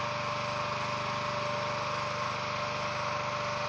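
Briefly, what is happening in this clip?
Engine-driven machinery running steadily.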